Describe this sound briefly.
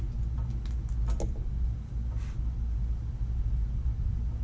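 A steady low rumble, with scattered crinkles and clicks of split plastic wire loom being worked onto a wiring harness by hand.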